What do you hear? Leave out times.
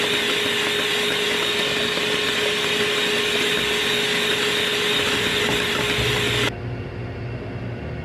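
Electric hand mixer beating cake batter in a stainless steel bowl, with a stand mixer whipping meringue alongside: a steady motor whine at one constant pitch.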